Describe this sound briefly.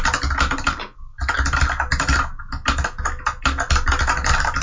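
Fast typing on a computer keyboard: a dense, quick run of keystrokes.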